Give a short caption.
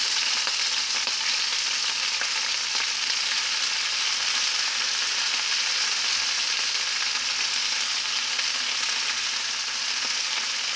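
Radish leaves sizzling in hot oil in a frying pan while being stirred with a spatula. The sizzle is loudest right after the leaves go in and slowly dies down as they cook.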